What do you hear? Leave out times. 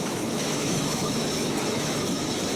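Classic two-axle electric tram running on its rails: a steady rumble of wheels and running gear with a continuous high wheel squeal.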